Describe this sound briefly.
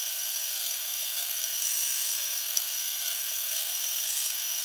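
Shop vacuum running steadily as dust extraction on a Kreg K4 pocket-hole jig: an even hiss with a faint high whine.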